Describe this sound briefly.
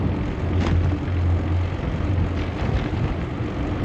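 Steady rumbling noise of riding a bicycle on a trail, with tyres rolling and air rushing past. A few sharp clicks or rattles come through.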